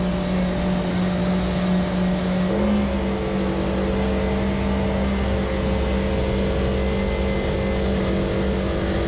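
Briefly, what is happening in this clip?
Jetski engine of a jet-propelled water car running steadily.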